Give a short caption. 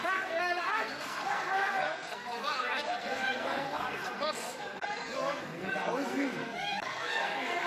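A crowd of men and women all talking and shouting over one another, with high raised voices and crying among them.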